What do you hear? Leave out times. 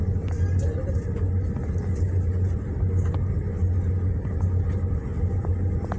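A boat's engine running steadily: a loud low drone that pulses evenly, with a couple of brief voices over it.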